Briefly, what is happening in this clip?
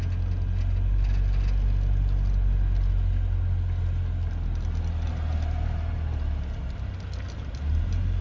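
Road noise from riding in a moving vehicle.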